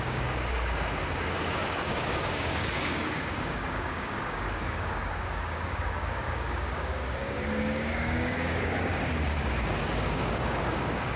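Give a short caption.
Cars and vans driving through floodwater covering a road, their tyres sloshing and throwing up spray over the engine noise. The splashing swells several times as each vehicle passes close by.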